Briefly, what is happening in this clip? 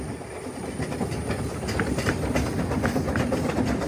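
Narrow-gauge steam locomotive approaching with a passenger train.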